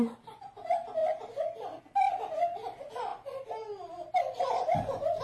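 A baby laughing in repeated bursts of giggles.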